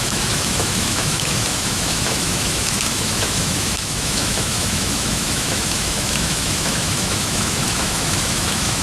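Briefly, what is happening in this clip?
Steady patter of wet snow falling.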